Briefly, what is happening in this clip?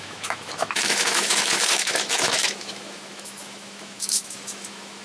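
Plastic vacuum-bag film crinkling and rustling in irregular bursts with short pauses as it is handled and pulled back by hand, with a few brief clicks. A faint steady hum lies underneath.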